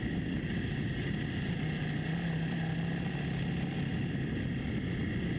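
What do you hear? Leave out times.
KTM 950 Adventure S's LC8 V-twin engine running while the bike rides along a dirt track.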